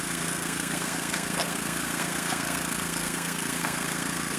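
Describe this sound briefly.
Excavator's diesel engine running steadily at a constant pitch while it scoops demolition debris, with a few sharp knocks and clatters of wood and rubble now and then.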